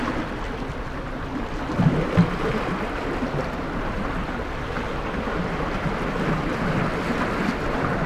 Pink Floyd Bay, Notia Rodos, Griechenland - Waves on the rocks at Pink Floyd Bay, Rhodos
Waves on the rocky shore. The bay is called Pink Floyd Bay by the locals. Some said it is because of the bizarre rock formations that resemble a picture on one of the bands Record sleeves, other rumours say that the band actually had some jam sessions on the beach. While probably none of this is true, the place still ist surely beautiful.Binaural recording. Artificial head microphone set up in the windshade of a rockstack about 5 Meters away from the waterline. Microphone facing east.Recorded with a Sound Devices 702 field recorder and a modified Crown - SASS setup incorporating two Sennheiser mkh 20 microphones.
Αποκεντρωμένη Διοίκηση Αιγαίου, Ελλάς